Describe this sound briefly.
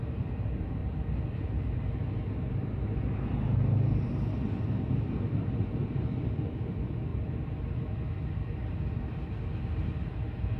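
Long train of iron-ore gondola wagons rolling past, a steady rumble of steel wheels on rails.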